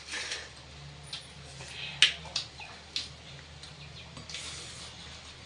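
Close mouth sounds of people eating by hand: chewing and lip smacks, mixed with fingers squishing rice against steel plates. A scatter of short sharp clicks runs through it, the loudest a little over two seconds in.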